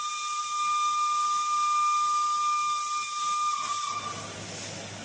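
Steam whistle of the EIR 21 replica steam locomotive giving one long, steady, high blast over a hiss, cutting off about four seconds in; a low hum and hiss go on after it.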